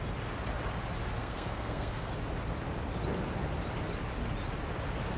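Steady low outdoor rumble with a faint hiss, and a few faint, short high chirps.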